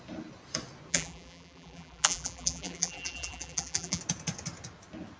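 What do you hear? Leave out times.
Computer keyboard typing in irregular runs of quick keystrokes, with pauses between runs.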